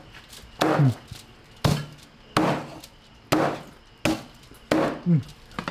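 Knife chopping down hard onto a wooden cutting board through crisp roast pig skin and meat, about eight sharp chops a little under a second apart.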